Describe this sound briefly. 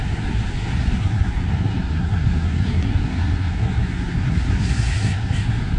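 Street traffic: cars and a pickup truck driving past, a steady low rumble of engines and tyres.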